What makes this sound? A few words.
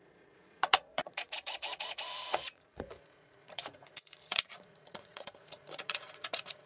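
power drill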